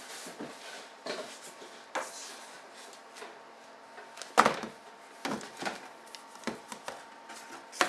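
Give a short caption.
Handling noise: irregular knocks, clicks and rustles of objects being moved.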